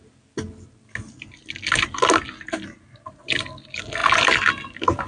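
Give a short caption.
Wet chunks of sandy dirt crumbled by hand into a tub of muddy water: gritty crumbling, dripping and splashing in several bursts.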